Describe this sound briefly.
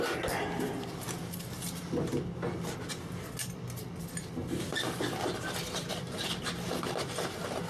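Irregular light clicks, clinks and rustles of hands fastening a strap band around an absorption fridge's insulation blanket.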